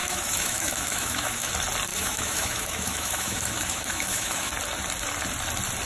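Small gram-flour and rice-flour batter fritters deep-frying in hot oil in a kadai: a steady sizzle with many fine crackles.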